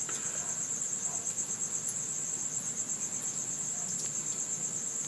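A cricket trilling steadily, a high, continuous pulsing chirr.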